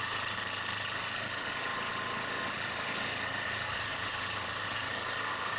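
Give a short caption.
2004 Carlton SP4012 stump grinder running steadily at working speed while its cutter wheel grinds a stump down into chips. The grinding hiss swells at a few points as the wheel bites harder.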